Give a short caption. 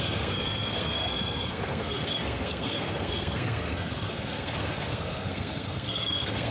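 Dense road traffic heard from a moving motorbike: engines running steadily, with horn toots sounding on and off.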